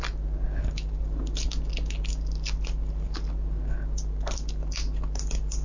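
Shell of a large cooked red shrimp being cracked and peeled off by hand: a run of irregular crisp clicks and crackles, close-miked, over a steady low hum.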